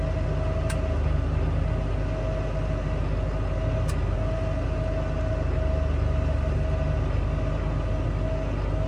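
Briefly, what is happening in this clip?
Tractor engine running steadily, heard from inside the cab while it pulls a TMR mixer wagon. A steady mid-pitched whine sits over the low drone, and a few faint ticks come through.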